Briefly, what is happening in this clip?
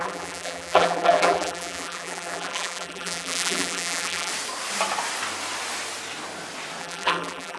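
Irregular light knocks and clatter of metal pans and bread being handled on a two-pan balance scale, over steady room noise.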